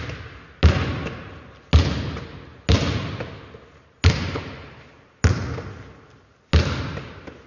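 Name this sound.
ball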